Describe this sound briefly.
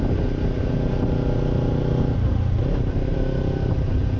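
Kawasaki Ninja 250 parallel-twin exhaust note through a BEET NASSERT Evolution Type II titanium slip-on muffler, running steadily on the move.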